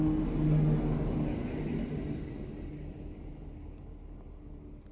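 SNCF BB 67400-series diesel locomotive passing close by, its engine running with a steady low drone. The sound is loudest as it goes by in the first second or two, then fades away as it recedes.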